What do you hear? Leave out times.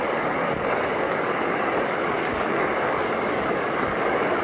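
Kovea Booster+1 dual-fuel stove burner running on pressurised liquid fuel (white gas), a loud, steady rushing noise with the fuel line fully open. The priming flame has preheated the fuel line, so the fuel now vaporises and burns with a blue flame.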